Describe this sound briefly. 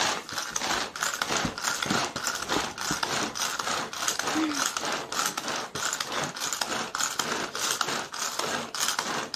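Light clicks of cut onion pieces dropped into the plastic bowl of a Butterfly hand-pulled food chopper.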